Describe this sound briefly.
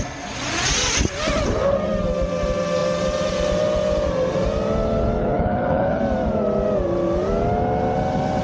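A 5-inch FPV quadcopter's brushless motors and propellers, heard from the Insta360 X2 camera bolted onto the quad.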